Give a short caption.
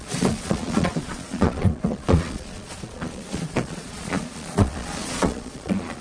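Loose plastic bag crinkling and rustling loudly as it is pulled off a new MaxxFan Deluxe roof vent fan, with a few knocks as the fan's plastic housing is handled.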